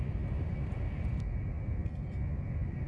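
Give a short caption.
Steady low rumble of a Shinkansen bullet train running at speed, heard from inside the carriage.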